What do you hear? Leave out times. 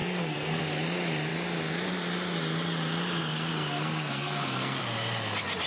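Light pro stock pulling tractor's 466 cubic inch, roughly 1600-horsepower engine at full throttle hauling a weight-transfer sled.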